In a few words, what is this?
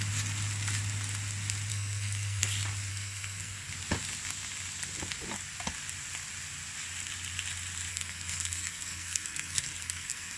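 frying food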